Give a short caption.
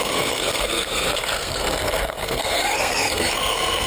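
Large-scale RC buggy's motor and drivetrain heard from an onboard camera: a whine that rises and falls in pitch with the throttle as it drives over grass, with a few knocks from bumps.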